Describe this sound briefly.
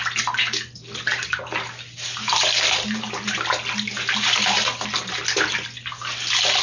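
Tap water running into a bathroom sink while a sponge scrubs the wet basin.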